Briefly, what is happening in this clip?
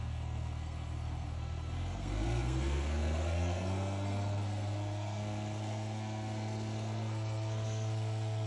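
A pickup truck's engine runs at idle.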